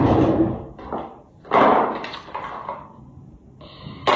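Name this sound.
handling noise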